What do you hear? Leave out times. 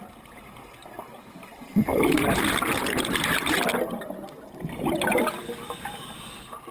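Scuba diver breathing through a regulator underwater, recorded in a GoPro HD2's waterproof housing.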